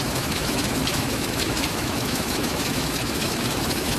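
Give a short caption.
Steady rain falling, an even hiss with a dense patter of drops that holds at the same level throughout.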